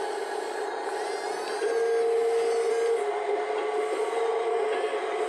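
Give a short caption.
Small electric motors and plastic gearboxes of radio-controlled toy construction vehicles whining steadily as they drive and tip.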